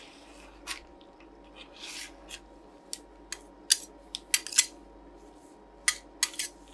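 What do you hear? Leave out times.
Two metal spatulas scraping, tapping and chopping on the chilled steel plate of a roll ice cream machine, working freezing cream and chocolate lentils.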